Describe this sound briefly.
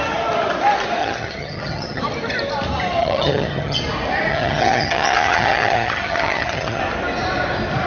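Basketball game in a gym: a ball bouncing on the hardwood court, with short high sneaker squeaks and players' shouts echoing around the large hall.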